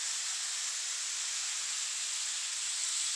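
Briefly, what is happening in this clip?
Bachmann HO-scale model train running at full speed around its track: a steady, high hissing whir of small wheels and electric motor on the rails.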